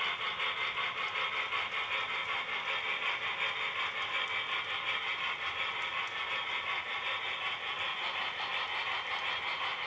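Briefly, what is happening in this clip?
Model freight train rolling past on layout track.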